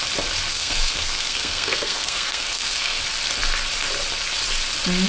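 Beef short ribs, asparagus and onion sizzling steadily on an electric grill pan, with a few light clicks as tongs move the pieces.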